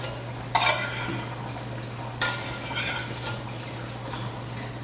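Metal utensil scraping and clinking against a can and a skillet as food is spooned into hot grease, with a faint frying sizzle. Two louder scrapes come about one and two and a half seconds in, over a steady low hum.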